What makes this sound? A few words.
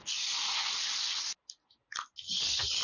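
food preparation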